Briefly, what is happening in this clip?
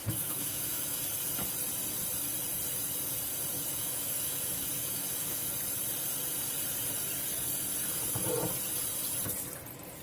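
Kitchen tap running onto rinsed ground beef in a metal colander in a stainless steel sink, a steady splashing hiss.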